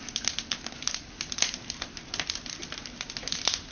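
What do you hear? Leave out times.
Firewood crackling and popping in a brick hornilla furnace, with many sharp, irregular pops.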